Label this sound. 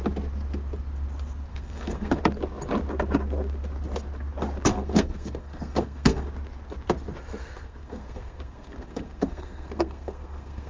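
plastic duct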